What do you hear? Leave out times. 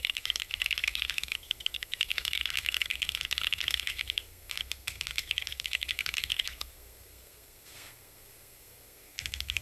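Typing on a Bakeneko60 mechanical keyboard with lubed Hyperglide Black linear switches, an aluminium plate and thick dye-sublimated PBT Cherry-profile keycaps: fast, steady key strokes.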